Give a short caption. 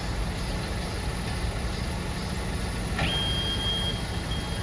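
Diesel engine of a Hyundai light-duty truck idling steadily.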